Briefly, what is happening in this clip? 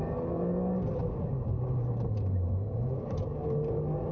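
Toyota MR2's mid-mounted four-cylinder engine heard from inside the cabin under acceleration, its pitch rising and dropping back several times as it is driven through the gears.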